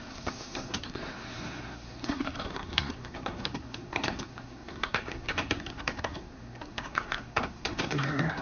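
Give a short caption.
Typing on a computer keyboard: irregular runs of quick keystrokes with short pauses between them.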